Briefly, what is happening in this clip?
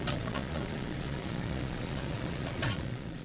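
Heat pump indoor air handler running: a steady rush of air from the blower with a low hum. A few light clicks and knocks come from handling nearby.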